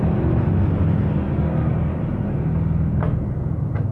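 Steady low rumble, with two light metallic knocks near the end as the left engine side cover is pressed onto the Honda Revo Absolute's crankcase.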